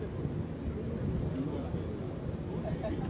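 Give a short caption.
Loud, steady low rumble of airfield noise around a parked military cargo jet and a working forklift, engine and wind noise blended, with faint voices underneath.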